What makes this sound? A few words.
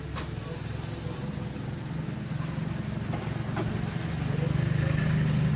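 vehicle engine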